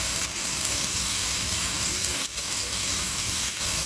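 Steady rush of water gushing from inlet pipes and splashing into a concrete fry tank.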